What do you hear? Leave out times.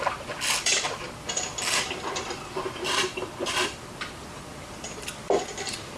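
Red wine being tasted: a run of short hissing slurps as air is drawn through a mouthful of wine and it is swished around.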